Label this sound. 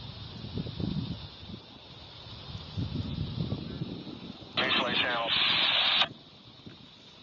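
two-way radio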